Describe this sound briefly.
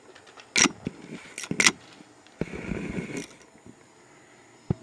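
Irregular knocks, clicks and scraping from a vacuum cleaner's metal extension wand being handled and moved along carpet and a baseboard, with two short stretches of low rubbing. There is no steady motor sound.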